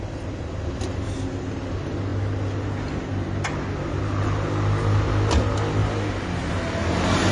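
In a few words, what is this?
traffic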